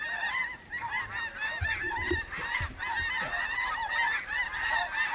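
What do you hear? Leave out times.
A large flock of snow geese calling.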